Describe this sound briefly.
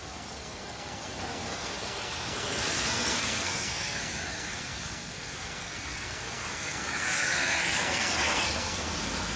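Steady heavy rain with two cars passing on the wet street, their tyres hissing through standing water.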